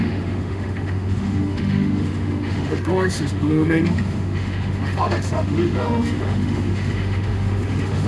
Recorded with a Zoom H1 with a Lake Country Hail storm and the car stereo blathering.
England, United Kingdom, 18 May, ~14:00